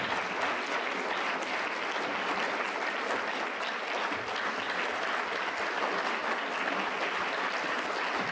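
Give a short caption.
Audience applauding steadily; the applause begins abruptly.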